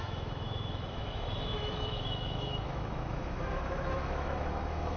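Motorcycle engine and road noise while riding through busy city traffic. A vehicle horn cuts off just at the start, and another horn sounds for about a second around two seconds in.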